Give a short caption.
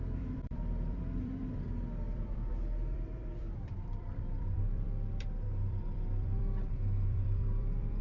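McCormick MC130 tractor's diesel engine running steadily while pulling a Kverneland LB85 plough through the soil.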